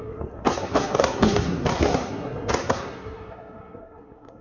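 Firecrackers going off: about seven loud, sharp bangs in quick succession from just under a second in to about three seconds in, with the sound slowly dying away after them.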